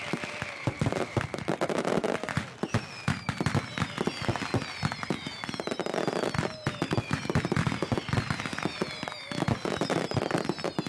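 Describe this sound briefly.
Mascletà firecracker barrage: a dense, rapid, unbroken run of loud bangs.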